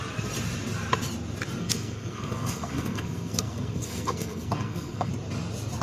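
A knife filleting a gourami on a wooden chopping block: scattered light ticks and scrapes of the blade, over a steady low background hum.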